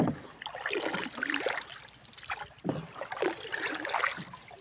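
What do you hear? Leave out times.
Wooden canoe being paddled: irregular paddle strokes swishing and splashing in the water, with a few sharp knocks. A thin, steady high whine runs underneath.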